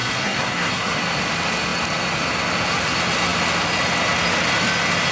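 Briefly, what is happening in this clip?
Kubota combine harvester running while it cuts standing rice: a steady engine drone with a thin high whine above it, growing steadily louder as the machine comes closer.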